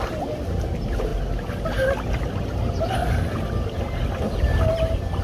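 Water splashing and sloshing as two children play in an inflatable paddling pool, over a steady low rumble, with a few short faint children's voices.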